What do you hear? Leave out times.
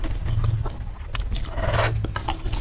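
Close-miked chewing and munching of spicy instant fried noodles with sardines, in a steady rhythm.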